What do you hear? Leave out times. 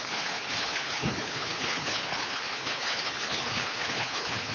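Hailstorm: hailstones falling thickly and striking the ground, a dense steady hiss made of countless small impacts.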